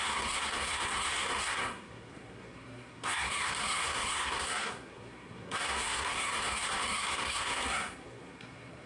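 1995 Honda CBR600 F3's inline-four engine being turned over on the electric starter in three bursts of one to two seconds each, without firing. The cranking is what the mechanic takes for a compression issue on one of the cylinders.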